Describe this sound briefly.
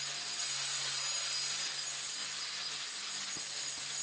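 Electric angle grinder running against a cement-plastered wall, grinding off protruding sand grains to smooth it before skim coating.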